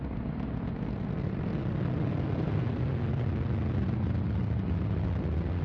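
Antares 230 rocket's first stage, with its two RD-181 engines, firing in ascent: a steady, deep roar of rocket exhaust.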